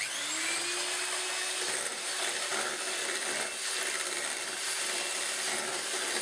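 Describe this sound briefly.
A few faint clicks.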